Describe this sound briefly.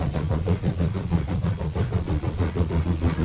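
Train running.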